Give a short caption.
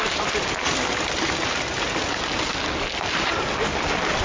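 Mountain bike rolling over a rough dirt trail.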